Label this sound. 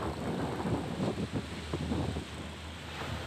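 wind and surf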